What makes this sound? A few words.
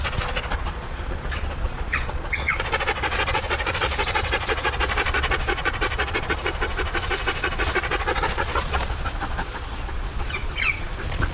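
dog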